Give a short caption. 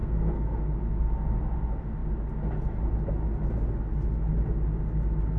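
Keisei AE100 series electric train running, heard from inside the passenger cabin: a steady low running noise of wheels on rail with frequent clicks.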